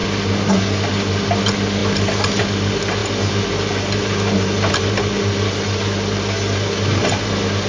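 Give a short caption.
Front-loading washing machine tumbling a wet plush toy in its drum during a quick wash: a steady motor hum with scattered clicks and knocks.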